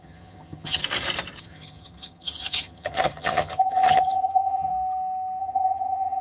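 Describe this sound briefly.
Keys jangling and rattling as the ignition key goes in.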